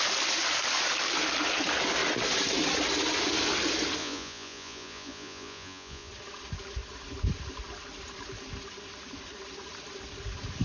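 Hot spring water pouring in a thin stream into a rocky pool, heard up close as a steady splashing rush. About four seconds in, the rush drops to a faint trickle, with a couple of soft knocks later on.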